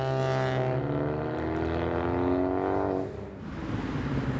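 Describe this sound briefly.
Sports car engines revving hard, the pitch climbing and dropping again and again.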